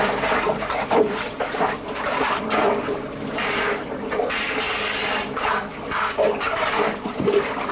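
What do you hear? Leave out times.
Water trickling and splashing, unevenly, as it seeps into an underground bunker and floods it.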